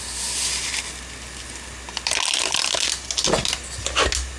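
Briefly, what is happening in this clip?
Kitchenware being handled: dishes and utensils clinking and knocking.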